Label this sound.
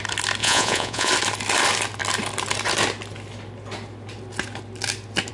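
card pack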